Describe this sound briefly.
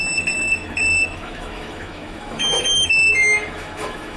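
Singer top-loading washing machine's control-panel buzzer beeping.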